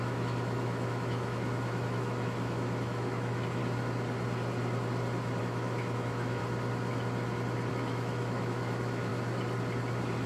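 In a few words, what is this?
electrical hum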